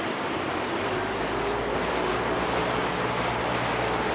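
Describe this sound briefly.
Water taxi's engine running, with water rushing past the hull and wind on the microphone.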